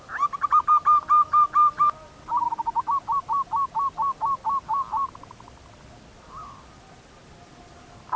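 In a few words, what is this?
zebra dove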